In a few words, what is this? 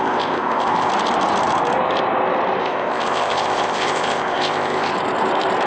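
jet engine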